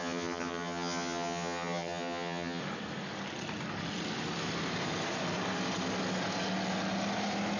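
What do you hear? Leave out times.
A field of factory stock dirt-track race cars running at speed around the oval, several engines at once.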